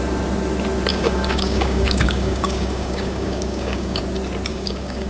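Crunchy chewing of stir-fried small dried anchovies: many small irregular crunches and clicks over a steady low hum.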